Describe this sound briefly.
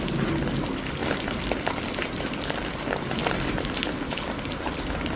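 Steady rain falling.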